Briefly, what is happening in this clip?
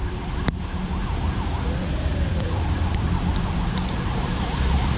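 Wind buffeting the microphone over traffic on a wet road: tyre hiss and the engines of passing cars.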